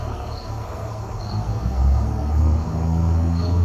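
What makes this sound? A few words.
cricket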